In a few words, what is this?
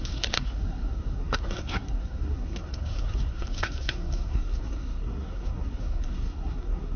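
pepper mill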